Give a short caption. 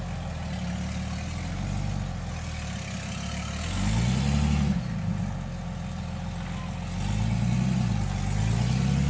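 Engine of an engine-swapped Suzuki Jimny off-roader revving up and down over and over as it crawls up a rocky, muddy trail.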